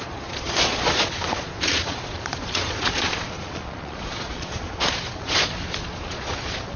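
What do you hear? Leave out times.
Footsteps crunching through dry fallen leaves on a forest floor, in irregular sharp steps.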